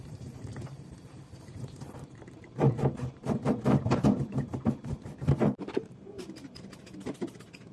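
A dish brush scrubbing a stainless steel sink with its wire sink grid. About three seconds in comes a run of quick, rough scrubbing strokes lasting about three seconds, followed by fainter rubbing.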